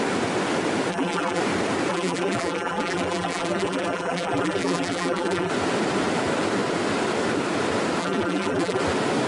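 Steady rushing of flowing river water, an even noise that holds at one level throughout.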